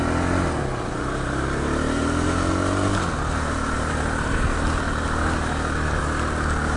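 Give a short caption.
KTM Freeride 350 single-cylinder four-stroke dirt bike engine running under way.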